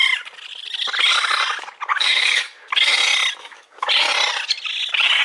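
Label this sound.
raccoon dog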